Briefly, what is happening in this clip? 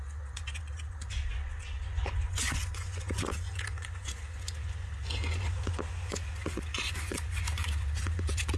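Kittens' claws scratching and scrabbling at a woven basket, with scattered light clicks and knocks as they climb in and tip it.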